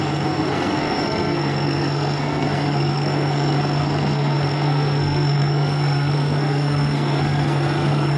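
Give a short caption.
Tracked rice combine harvester running steadily as it cuts lodged rice.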